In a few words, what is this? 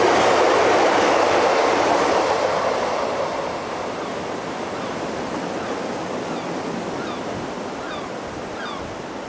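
ocean waves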